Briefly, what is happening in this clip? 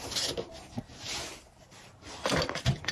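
Plastic vacuum cleaner housing parts being handled and set down: scattered light clicks and knocks of hard plastic.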